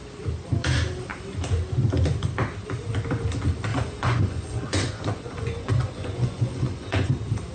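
Hands working the rubber door seal around the rim of a front-loading washing machine's door opening: irregular sharp clicks and knocks over soft handling thumps, the sharpest about half a second in.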